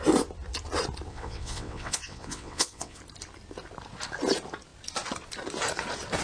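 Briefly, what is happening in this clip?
Close-miked eating of braised fish: wet chewing, sucking and lip smacks as meat is eaten off the bones, with short sharp clicks of chopsticks against the fish and dish.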